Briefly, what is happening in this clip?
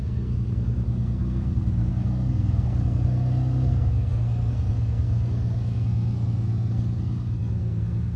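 Bugatti EB110 SS's quad-turbo V12 running at low revs.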